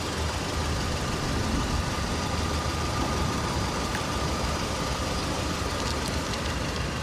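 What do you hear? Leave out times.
2014 Haima M3's engine idling steadily, a low even hum.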